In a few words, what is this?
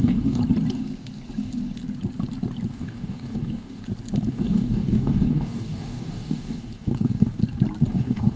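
underwater bubbles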